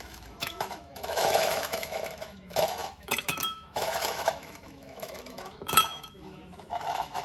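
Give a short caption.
Ice cubes scooped in a plastic cup and tipped into glass tumblers, rattling in the cup and clinking against the glass in repeated bursts.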